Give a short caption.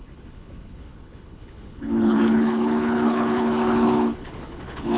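Three-chime steam whistle of a Norfolk & Western J class 4-8-4 locomotive, sounding a chord with steam hiss. It blows long, long, short, long: the standard grade-crossing signal. A low rumble runs underneath.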